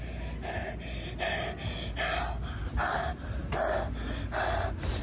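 A boy breathing hard right into a phone's microphone: quick, gasping breaths, a little more than one a second, getting louder after about two seconds in.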